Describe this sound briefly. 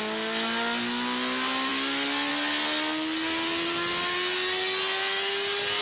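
Sport motorcycle engine at full throttle on a chassis dyno during a power run.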